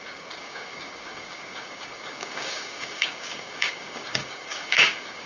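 Small craft scissors at work on a tiny piece of clay, then set down: faint ticking at first, then a few sharp clicks and taps, the loudest about five seconds in.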